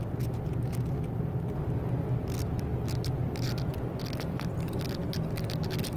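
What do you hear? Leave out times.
Steady low room hum with many light, scattered clicks and scrapes, like a phone being handled while it is carried around.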